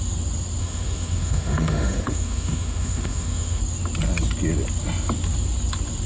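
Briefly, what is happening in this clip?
Scattered light clicks and knocks of tools and parts being handled at a car's steering column, over a steady high-pitched whine.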